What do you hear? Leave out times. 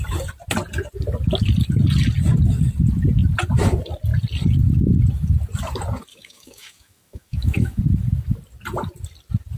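Sea water lapping and splashing around a small boat, with wind rumbling on the microphone in patches. The sound cuts out briefly several times.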